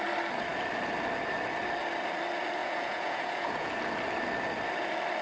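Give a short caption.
X3 milling machine running steadily with a whir as a small gear cutter cuts teeth in a mild steel gear blank.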